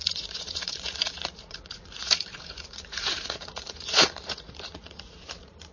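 Thin plastic trading-card packaging crinkling as it is handled, with scattered sharp clicks and one louder snap about four seconds in.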